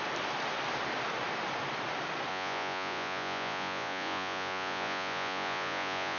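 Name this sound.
rain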